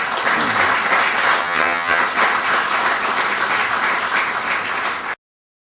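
Audience applauding steadily, cutting off suddenly about five seconds in.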